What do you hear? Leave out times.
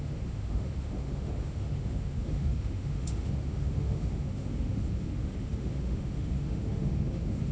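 Heavy rain falling steadily, picked up by a mobile phone's microphone, with a deep, even rumble underneath.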